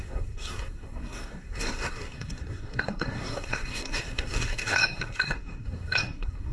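Metal clinks and taps from a new diesel engine piston and its piston pin and connecting rod being handled and fitted together. There are several sharp clinks with a brief ring, the loudest about five and six seconds in, over a low steady hum.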